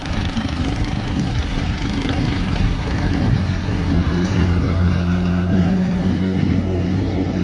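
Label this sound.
lawn tractor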